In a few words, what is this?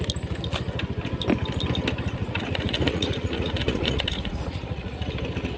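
motorcycle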